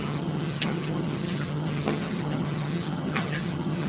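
An insect chirping steadily, short high chirps about three every two seconds, over a low steady hum, with a few faint clicks.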